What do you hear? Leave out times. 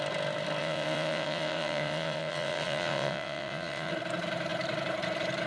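Small outboard motor running on its own at a raised idle, its idle speed screw turned up to keep it from stalling, with a slightly uneven note.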